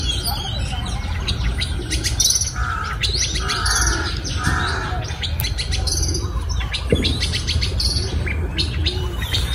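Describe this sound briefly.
Small birds chirping and calling, many short calls overlapping throughout, over a steady low rumble.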